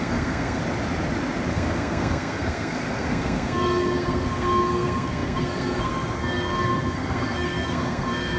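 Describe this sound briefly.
Rubber-tired Montreal Metro train running through the station.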